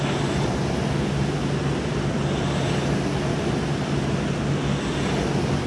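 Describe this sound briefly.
Concept2 air rowing machine's flywheel fan whirring steadily as it is rowed.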